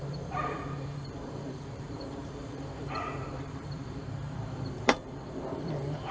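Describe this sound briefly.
A dog barking in short groups of quick yips, several times, over a steady low hum.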